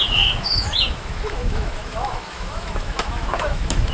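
Small birds chirping, a few short rising-and-falling calls in the first second, over the faint chatter of people and a steady low rumble. Two sharp clicks near the end.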